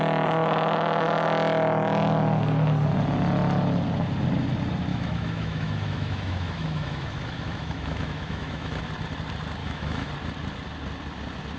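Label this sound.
car engine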